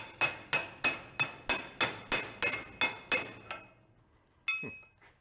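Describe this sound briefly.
Hammer blows on a brass drift held against the stuck connecting rod inside a cast-iron small-engine crankcase, driving at a part that will not come off the rod. A few lighter knocks come first.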